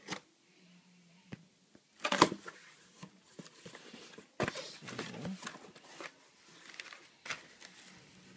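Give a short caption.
A hobby knife scratching through the packing tape along a cardboard box's seam.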